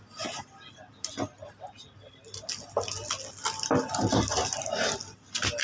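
Cardboard box and paper packing being handled and crinkled as a small blender is lifted out. The light crackles and knocks are sparse at first and get busier after about two and a half seconds.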